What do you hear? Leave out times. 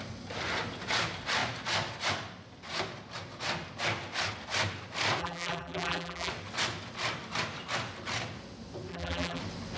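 Hands working very wet sangak dough in a large tub.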